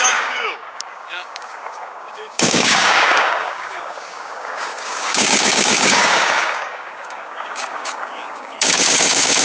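Browning M2 .50-calibre heavy machine gun firing short bursts: three bursts about three seconds apart, each a rapid string of heavy shots followed by a rolling echo that fades before the next.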